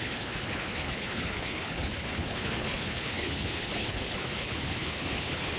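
Steady, even rushing of the Kravice waterfalls.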